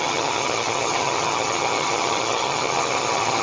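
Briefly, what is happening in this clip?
Hand-held hair dryer running steadily, blowing onto a fabric seat seam at close range: a constant rush of air over a low motor hum.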